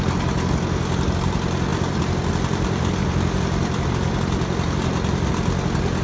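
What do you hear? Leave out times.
Tractor engine running steadily at an even speed as the tractor drives along, heard from on board.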